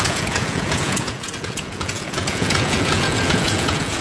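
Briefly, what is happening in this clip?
Antique stationary gasoline engines running, with many quick, uneven exhaust beats.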